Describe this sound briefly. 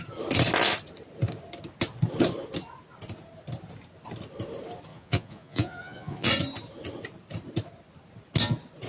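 Irregular clicks, taps and knocks of metal and plastic parts as a laser-printer fuser unit is handled and taken apart by hand, some knocks much louder than others. A few faint high squeaks come in among them.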